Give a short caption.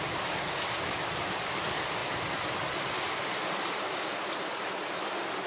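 Steady rush of whitewater from a fast river rapid.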